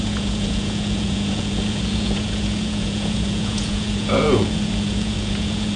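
Pot of water at a rolling boil on an electric stovetop, bubbling steadily over a constant low hum. A short falling squeak about four seconds in.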